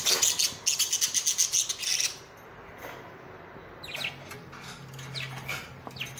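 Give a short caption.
Pet budgerigars chirping and chattering.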